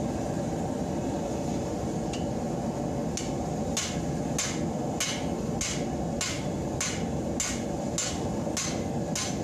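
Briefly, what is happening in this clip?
Hand hammer striking red-hot plow share steel on an anvil, drawing out a knife blank.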